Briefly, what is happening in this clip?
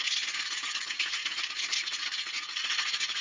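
Hand file rasping along the edge of a small metal blade clamped in a vise, in fast repeated strokes.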